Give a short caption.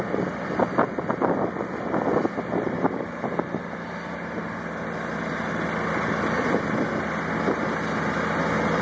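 Engine of a floating manure-lagoon agitator boat running steadily.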